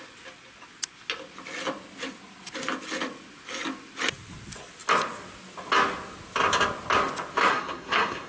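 Rasping metal strokes from a hand lever on a vintage Fiat crawler bulldozer being worked back and forth. Scattered soft scrapes and clicks at first, then from about halfway louder, regular strokes about two a second.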